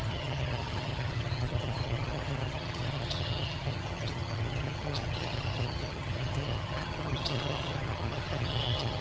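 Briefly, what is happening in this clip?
Sandhill cranes calling in flight.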